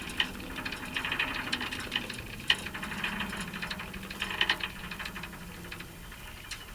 contact mic on babystay
the city, the country & me: july 8, 2011
Workum, The Netherlands, 8 July 2011